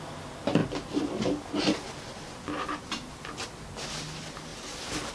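Cotton fabric pieces being handled on a cutting mat: scattered light knocks and rustles, then a brief soft swish of cloth about two thirds of the way in.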